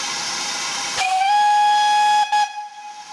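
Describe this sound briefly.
GWR 4575-class small prairie tank locomotive No. 5552 hissing steam.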